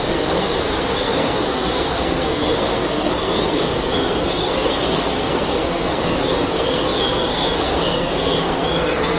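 Steady hum and rumble of a commuter rail station platform, with electric trains standing at the far platforms. Short high chirps come and go from about halfway through.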